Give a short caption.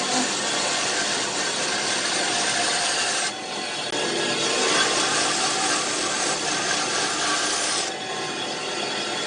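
A power tool working wood: a steady motor whine over a continuous rasping hiss.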